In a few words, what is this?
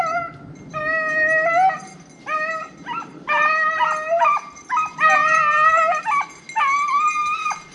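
dog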